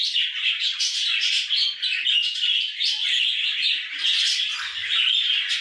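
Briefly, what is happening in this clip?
Budgies (budgerigars) chirping and warbling in a dense, almost unbroken stream of chatter.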